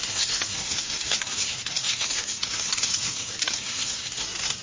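Rain pattering: many small drop ticks scattered over a soft, steady hiss.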